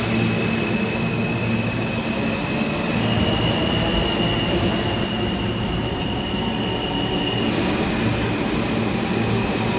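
R160 subway train pulling out of the station and picking up speed, with steady wheel rumble and a low hum. Over them runs a high electric propulsion whine that steps up in pitch about three seconds in and drops back down a few seconds later.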